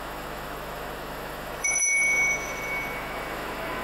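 A small altar bell struck twice in quick succession, a bright high ring that fades away over about two seconds.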